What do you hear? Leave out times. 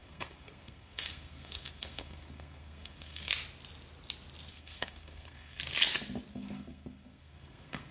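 Small dried clay balls being pulled apart by hand: a series of short tearing bursts with pauses between.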